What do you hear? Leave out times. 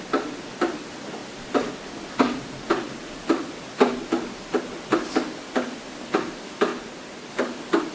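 A pen stylus tapping and knocking on an interactive whiteboard as words are handwritten on it.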